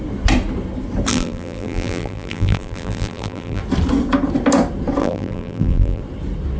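Several sharp metallic clicks and knocks, irregularly spaced, the loudest about a second in, from hand tools working the screws of a newly fitted boiler circulating pump and being handled around its casing.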